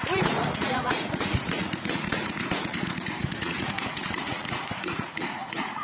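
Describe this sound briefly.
Gunfire from rifles: many shots throughout, some in quick strings, with men shouting at times.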